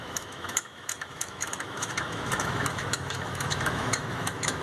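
Ratchet wrench clicking as it runs down a cylinder head bolt, a quick, uneven run of sharp clicks, about three to five a second.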